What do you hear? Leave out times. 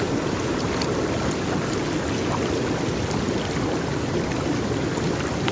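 Jets along a swimming pool's ledge churning the water: a steady rushing, bubbling noise with a few small splashes.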